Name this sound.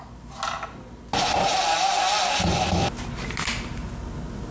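cordless drill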